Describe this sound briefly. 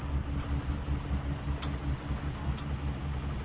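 Steady low rumble with a faint hum, from a sailboat under way, with a few faint ticks here and there.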